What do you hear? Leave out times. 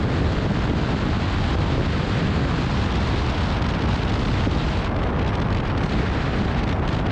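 Wind rushing steadily over the microphone of a moving motorcycle, with road and engine noise blended in underneath.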